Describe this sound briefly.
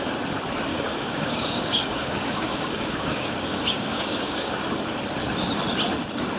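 Small songbirds chirping and twittering in short, high calls over a steady low background noise.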